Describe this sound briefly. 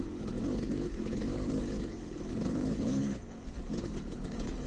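Yamaha two-stroke dirt bike engine being ridden, revving up and down over and over with the throttle, heard from on the bike with a steady low rush of wind.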